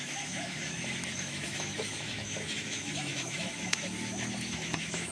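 Riverside evening ambience: a steady, high insect drone under low, drawn-out animal calls, with a single sharp click about three and a half seconds in.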